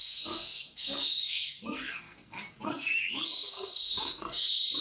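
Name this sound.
piglet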